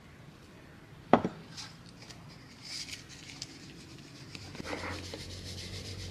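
Bowls handled on a wooden table while flour is tipped from one into the other: one sharp knock about a second in, then lighter clinks and rubbing.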